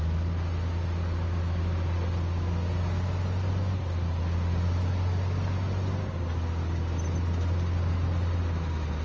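Komatsu D53P bulldozer's diesel engine running steadily, a low even drone with small dips in level about three and a half and six seconds in.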